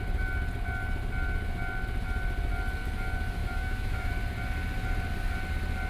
Sec., Zhongshan Rd., Luodong Township - Railroad crossing
Rainy Day, Crossroads, The sound from the vehicle, Railroad crossing, Train traveling through, Zoom H4n+ Soundman OKM II
Luodong Township, Yilan County, Taiwan, 7 November